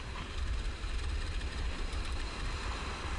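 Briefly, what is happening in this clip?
Wind buffeting the microphone in a gusty low rumble, over the steady wash of breaking surf.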